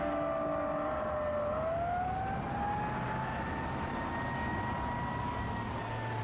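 Fire apparatus siren on a slow wail: the pitch sinks, climbs again about one and a half seconds in, holds, then slowly falls near the end. Under it runs steady traffic and engine noise.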